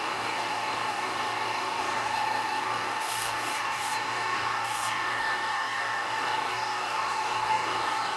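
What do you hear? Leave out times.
Small airbrush air compressor's motor running steadily, with groups of short hisses as the airbrush sprays a light base coat of silver paint.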